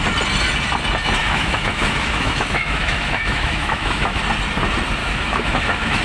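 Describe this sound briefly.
Passenger coaches of an arriving Pakistan Railways express train rolling past, a steady rumble and clatter of wheels on the rails.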